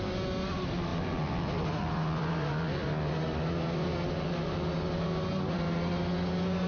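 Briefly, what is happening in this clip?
A 125cc micro sprint car engine running hard at high revs under racing load. Its pitch dips and climbs back several times over the stretch as the car goes through the turns.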